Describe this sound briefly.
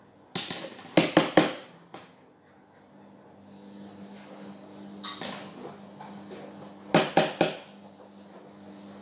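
Plastic dishes and containers clattering as they are handled and set down.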